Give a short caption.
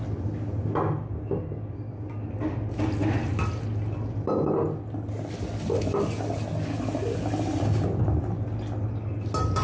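Hot water and boiled peanuts pour from a stainless steel pot into a basin in a sink.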